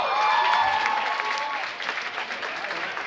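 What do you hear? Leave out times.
Step team stepping.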